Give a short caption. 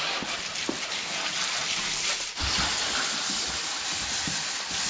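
Garden hose spray nozzle hissing as a jet of water spatters onto a muddy mountain bike's frame and tyres.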